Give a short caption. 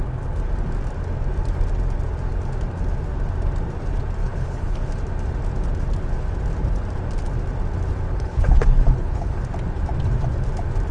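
Steady low rumble of a car driving on a wet road, heard from inside the cabin.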